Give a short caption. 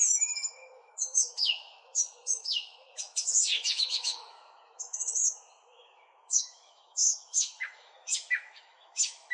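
A small songbird chirping.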